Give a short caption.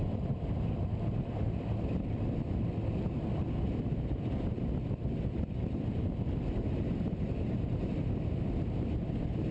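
Steady rumble of wind and tyre noise from a car driving at highway speed.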